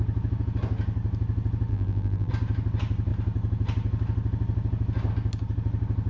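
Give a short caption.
Honda Rancher 420 ATV's single-cylinder engine idling with a steady pulsing beat.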